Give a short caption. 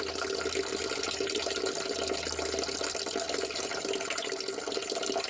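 Water running steadily from a brass tap in a thin stream, an even rushing with no breaks.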